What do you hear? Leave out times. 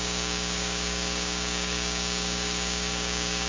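Steady mains hum with a loud hiss of static, unchanging, with no program sound over it: electrical noise in the sound system or recording feed.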